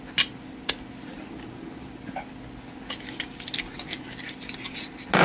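Light metal clicks of a combination wrench working the adjustment bolt on a Dillon XL650 powder measure bar, a few scattered ticks, then one louder, brief metal clatter near the end.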